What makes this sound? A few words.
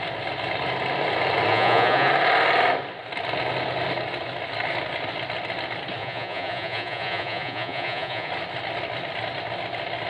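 buggy engine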